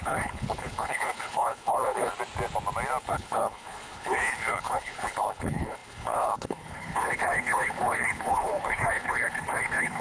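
Voices of amateur radio operators received on 40 m single sideband (7160 kHz LSB) through a homebrew transceiver's speaker, thin and band-limited. After a click about six and a half seconds in, a different voice takes over with a steady low hum beneath it.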